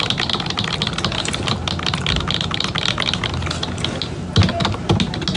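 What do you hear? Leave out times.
Typing on a computer keyboard.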